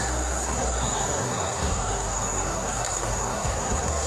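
Insects trilling in one steady, high-pitched note, with a low rumble underneath and a few faint clicks near the end.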